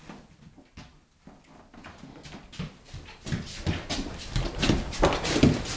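A short click at the very start, then a large dog nosing and mouthing a small toy: irregular soft sniffs and knocks that grow steadily louder and busier from about one and a half seconds in.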